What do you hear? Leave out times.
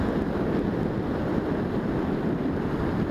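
Steady wind rushing over the microphone of a camera mounted on a Bixler 1.1 foam RC plane in flight.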